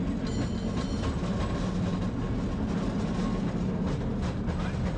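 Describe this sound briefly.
A San Francisco cable car heard from on board as it runs along its track: a steady rumble with continual clicking and rattling.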